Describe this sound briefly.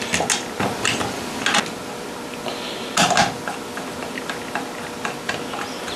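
Small clicks and taps of a screwdriver and metal parts while an ignition coil is being fitted to a chainsaw.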